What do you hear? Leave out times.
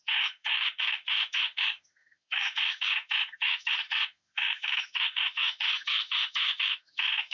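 Yellow-vented bulbul's lure call.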